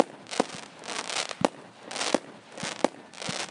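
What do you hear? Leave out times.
Consumer firework battery (cake) firing: a string of sharp launch shots and bursting reports, with stretches of hissing and crackle.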